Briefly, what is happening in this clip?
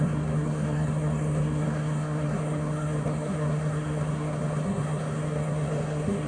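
Intimidator stump grinder's engine running steadily under load while its cutter wheel grinds into a tree stump, a constant engine drone with a rough grinding noise over it.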